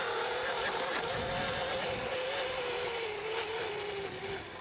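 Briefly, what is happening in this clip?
Electric dirt bike's motor whining, its pitch rising and falling with speed, over a steady rushing noise from the ride.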